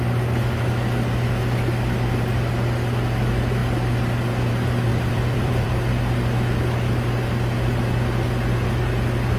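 Reef aquarium equipment running: a steady low hum of the pumps over a constant hiss of circulating water.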